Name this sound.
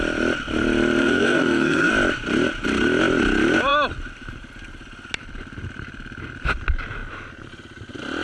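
dirt bike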